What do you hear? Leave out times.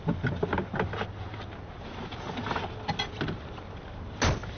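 Rummaging through things in a car boot: a run of small knocks, rustles and clatters.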